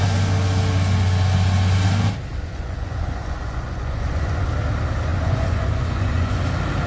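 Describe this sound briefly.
Diesel engine of a Hitachi hydraulic excavator running steadily as it digs and swings loads of soil, its note swelling and easing with the work.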